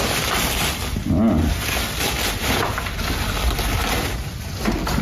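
Plastic wrap crinkling in intermittent handfuls as it is pulled off a troll doll, loudest at the start and fading toward the end, with a brief low hum about a second in.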